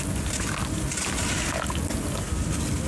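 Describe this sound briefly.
Wet sand-cement lumps crumbled by hand into a tub of charcoal water: gritty crumbling with sand and small pieces pattering and splashing into the water, and scattered small crackles, a couple of them sharper.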